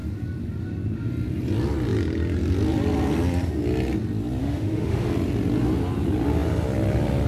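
Motocross dirt bike engines revving as the bikes ride the track, their pitch rising and falling with the throttle, more than one engine at once.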